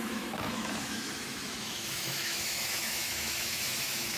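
Creamy sauce sizzling in a hot wok with cherry tomatoes, a steady hiss that grows brighter from about two seconds in. A single sharp knock about half a second in, and a wooden spatula stirring through the sauce near the end.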